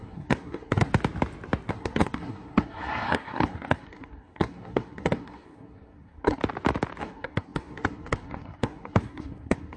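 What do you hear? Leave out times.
Fireworks display: a rapid, almost continuous string of bangs and crackles from aerial fireworks bursting.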